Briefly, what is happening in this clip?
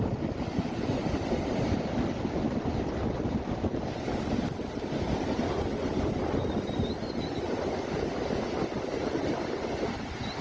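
Floodwater rushing steadily over a stepped concrete weir, a loud continuous noise whose tone shifts slightly a few times.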